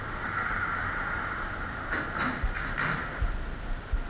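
Footsteps on concrete pavement: a few short scuffs in the second half over a steady background hum, with low thumps near the end.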